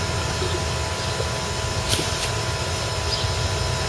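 A man drinking down the last of a glass of beer in one go: only faint gulps, two short ones about halfway through, over a quiet steady background hum.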